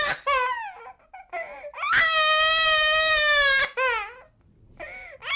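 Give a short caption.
8-month-old baby crying.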